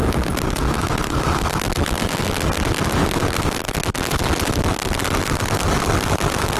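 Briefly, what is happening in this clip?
A 2007 Yamaha Vixion's 150 cc single-cylinder engine running steadily under way as the bike picks up speed, mixed with heavy wind rush on the microphone.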